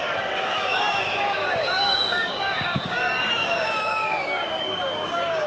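Football stadium crowd noise: many spectators' high-pitched calls and whistles overlapping, rising and falling.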